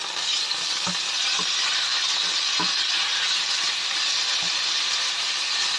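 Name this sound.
frying pork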